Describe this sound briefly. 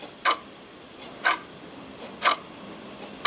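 Quartz twin-bell alarm clock ticking.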